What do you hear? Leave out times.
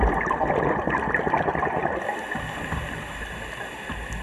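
Scuba regulator breathing heard underwater.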